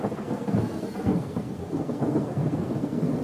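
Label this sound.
thunderstorm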